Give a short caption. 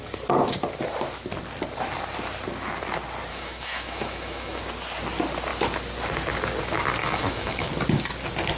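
Pneumatic upholstery staple gun firing staples through vinyl into a wooden bench board.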